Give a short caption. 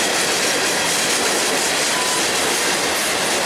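Long freight train of loaded rock hoppers and gondolas rolling past: a steady, loud rolling noise of steel wheels on rail, with a faint thin squeal held steady over it.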